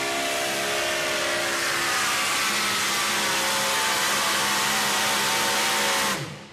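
Supercharged engine of a super modified four-wheel-drive pulling truck running flat out as it drags a weight-transfer sled, its pitch slowly sinking under the load. The engine cuts off suddenly about six seconds in as the pull ends.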